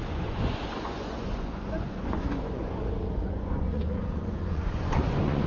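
A steady low motor rumble, with wind buffeting the microphone.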